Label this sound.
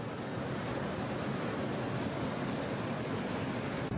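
floodwater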